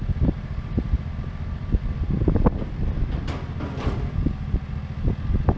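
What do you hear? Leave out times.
Wind buffeting the camera's microphone.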